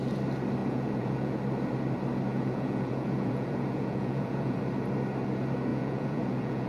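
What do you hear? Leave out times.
Car engine idling, a steady low hum that holds one pitch throughout.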